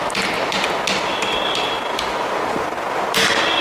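Several light key clicks as the Tab key is pressed repeatedly, with a sharper click near the end.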